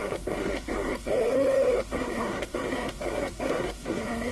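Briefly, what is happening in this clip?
Cheiza CB701 FM CB radio receiving empty channels through its internal speaker.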